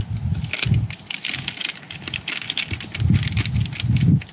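Plastic snack wrapper crinkling and crackling in quick irregular clicks as it is handled, with dull low thumps, the loudest near the end.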